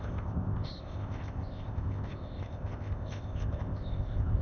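Outdoor farmyard ambience: a steady low rumble with scattered light scuffs and clicks as Great Pyrenees dogs move about on frozen, muddy ground, and a short high bird chirp about half a second in.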